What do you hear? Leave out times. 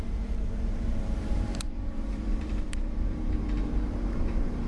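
Scania OmniCity double-decker bus heard from the upper deck: the Scania N230UD's five-cylinder diesel engine drones and rumbles steadily as the bus drives along, with body rattles.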